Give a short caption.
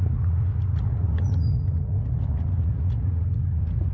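Wind buffeting the microphone: a steady, heavy low rumble.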